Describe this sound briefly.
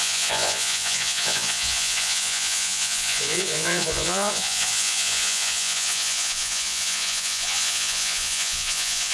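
Chopped onion, green chilli and curry leaves sizzling steadily in hot oil in a non-stick frying pan as they are stirred with a wooden spoon. The onion is frying until it turns translucent.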